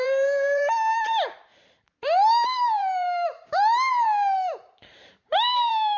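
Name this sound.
crying voice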